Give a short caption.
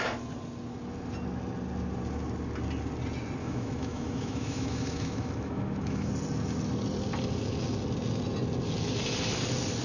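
Ground-beef burger patty sizzling steadily as it sears on hot grill grates, over a steady low hum.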